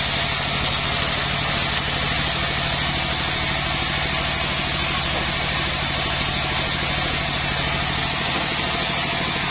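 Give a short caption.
Vertical band sawmill running steadily, its blade ripping a long mahogany timber lengthwise as the log is pushed through by hand: an even machine hum with the hiss of the cut over it.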